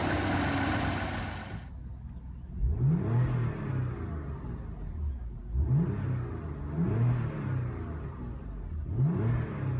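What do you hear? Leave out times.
2016 Porsche Macan Turbo's 3.6-litre twin-turbo V6 revved again and again in Sport Plus mode while standing still, heard at the open engine bay.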